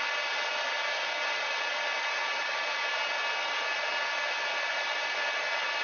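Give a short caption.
Metal lathe taking a turning pass on an aluminium-alloy bar with a carbide insert, at 1250 rpm, 0.05 feed and 0.5 mm depth of cut: a loud, steady cutting whine made of many tones.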